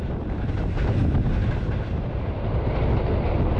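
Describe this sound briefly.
Passenger train running at high speed, heard from beside the moving coach: a steady, loud rush of wheels on rails and air.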